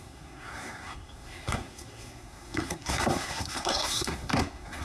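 A hand fumbling among the plastic fender liner and wiring behind a 2015 Acura RDX's front bumper: light rubbing with a few sharp plastic clicks and knocks, the loudest near the end.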